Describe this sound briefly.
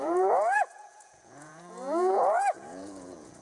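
Spotted hyenas calling in a long series.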